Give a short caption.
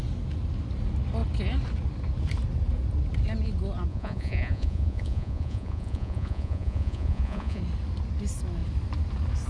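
Steady low rumble of a car's engine and road noise heard inside the cabin while driving.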